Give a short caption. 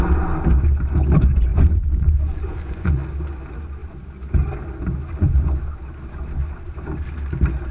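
Water rushing along the hull of a Thistle sailing dinghy under way, with wind buffeting the microphone in a deep rumble.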